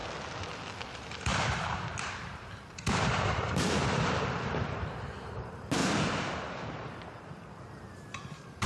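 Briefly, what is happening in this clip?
Aerial fireworks shells bursting close overhead.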